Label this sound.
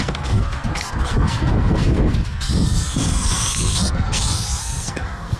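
spray can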